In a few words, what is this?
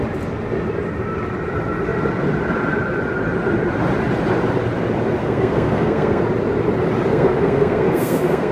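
subway train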